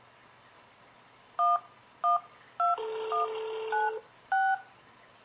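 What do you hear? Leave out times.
Smartphone keypad DTMF tones on a phone call: short two-note beeps, one per digit tapped, in quick runs of two to five presses.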